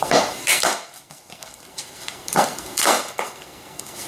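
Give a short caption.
Cardboard box being unboxed by hand: plastic packing strap cut and pulled off, box flaps opened and a spool of power wire lifted out. A busy run of sharp snaps, clicks and scrapes with cardboard rustling.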